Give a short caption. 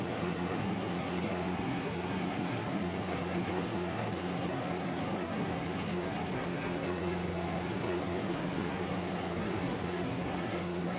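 Light aircraft's engine and propeller running at a steady cruise, heard from inside the cabin: an even drone that holds one pitch throughout.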